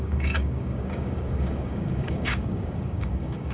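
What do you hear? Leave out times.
Ratcheting wrench tightening bolts on an aluminium carrier mounting plate.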